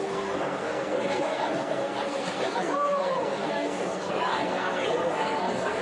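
Audience chatter in a large auditorium: many people talking at once, no single voice standing out.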